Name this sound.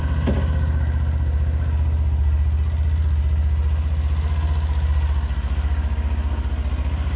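motorcycle engine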